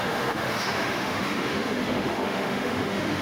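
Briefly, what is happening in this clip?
Train running, heard from aboard: a loud, steady rattle of wheels over the rails.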